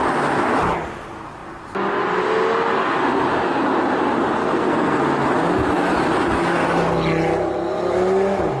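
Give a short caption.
Audi TT RS's turbocharged five-cylinder engine with sports exhaust accelerating hard through the gears in several separate stretches, its pitch climbing and dropping back at each upshift.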